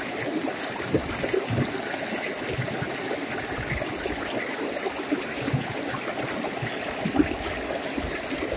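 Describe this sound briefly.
Steady rush of a rocky mountain river flowing over stones, with scattered soft low thumps.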